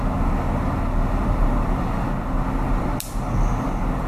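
Steady low background rumble, with a single sharp click about three seconds in.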